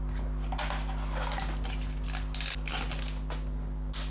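Glossy Donruss Optic football cards sliding against one another as a stack is flipped through by hand: soft, brief brushing strokes at irregular intervals, over a low steady hum.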